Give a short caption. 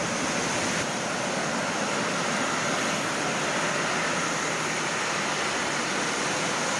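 Steady rushing hiss of an Embraer E190's turbofan engines at taxi power, with a faint high whine.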